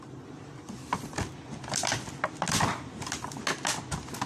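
Clear plastic packaging crackling and clicking as it is handled, in irregular sharp clicks that bunch together about halfway through.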